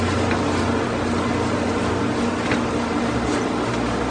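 Wooden spoon stirring chopped roasted vegetables on a metal sheet pan, soft and faint, with a few light ticks over a steady low hum.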